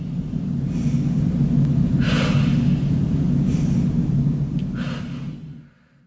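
Four forceful breaths about a second and a half apart over a steady low rumble, the paced breathing of the Pilates Hundred; the rumble and breaths stop about five and a half seconds in.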